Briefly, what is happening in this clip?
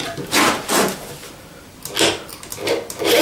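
Electric drill boring into wooden floorboards.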